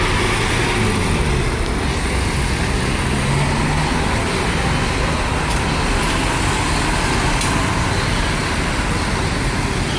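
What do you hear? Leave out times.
Road traffic: cars and motorbikes passing on a city street, a steady rumble of engines and tyres, with engine pitch rising and falling as vehicles go by.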